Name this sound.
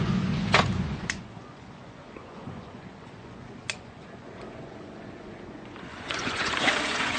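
pouring food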